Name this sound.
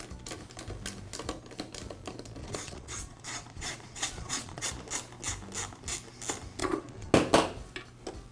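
ratchet driver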